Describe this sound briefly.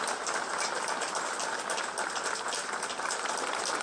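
A large crowd applauding, dense hand clapping at a steady level.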